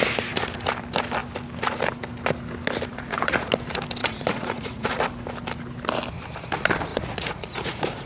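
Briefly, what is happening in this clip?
A softball infielder's cleats stepping and scuffing on the infield dirt, with irregular sharp knocks and clicks, while she fields and throws.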